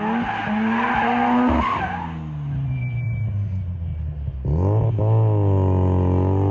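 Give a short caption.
Mazda RX-7 FC's 13B rotary engine revving up and down through a drift, with tyres squealing and skidding on asphalt.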